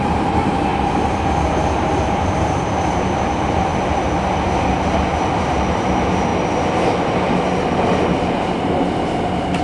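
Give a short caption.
Tokyo Metro 10000 series subway train heard from inside a car, running in tunnel: a steady rumble of wheels and running gear with a strong tone that sinks slightly in pitch as the sound eases a little, and an occasional faint click.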